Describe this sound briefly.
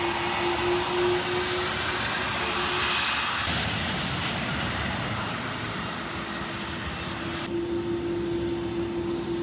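Airbus A330-300's jet engines running, a steady rushing noise with a constant hum.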